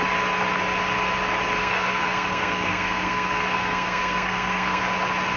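Steady radio-link static from Apollo lunar-surface transmission audio: an even hiss with a thin steady tone and a low hum underneath. There are a couple of faint ticks but no knocks or bangs.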